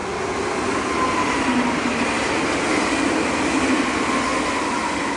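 NS double-deck electric passenger train passing by on its rails, a rushing rumble that swells to its loudest about halfway through and then fades as it moves away, with a faint steady whine over it.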